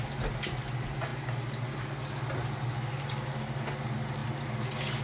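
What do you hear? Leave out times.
Eggs frying in bubbling oil in a stainless steel pan, crackling and spitting irregularly over a steady low hum.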